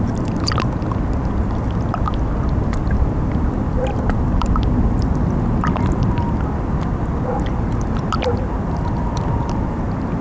Sartrouville, France - Seine river
Sound of the Seine river flowing, on a quiet autumn evening.
23 September, 20:00